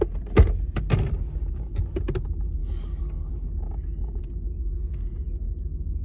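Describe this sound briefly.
A car engine idling as a steady low rumble, with a few sharp clicks and knocks.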